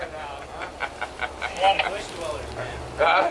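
Indistinct voices talking, over a low steady hum.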